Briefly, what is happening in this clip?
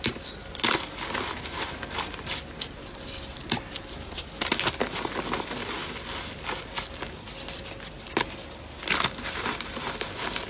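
Reformed gym chalk being crushed by hand in a bed of chalk powder.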